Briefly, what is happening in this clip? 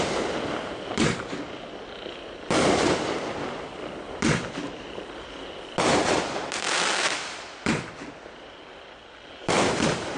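A 500-gram consumer fireworks cake, Skysong's 16-shot 'Out of The Ashes', firing its shots in succession.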